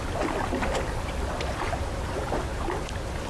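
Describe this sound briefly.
Lake water lapping and trickling: a steady wash with many small, irregular splashes and drips.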